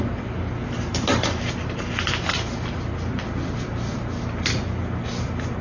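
Folded paper notes being handled and dropped into a glass jar: a few short clicks and rustles, the sharpest about a second in and a quick cluster about a second later.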